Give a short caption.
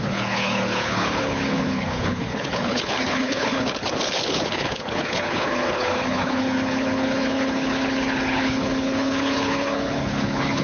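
Race car's V8 engine heard from inside the stripped cockpit under hard acceleration. Its pitch climbs.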